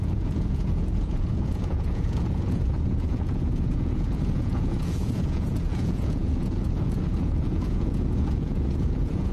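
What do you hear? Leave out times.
A vehicle driving over a rough, bumpy gravel road: a loud, steady low rumble of tyres and suspension with constant small clicks and rattles.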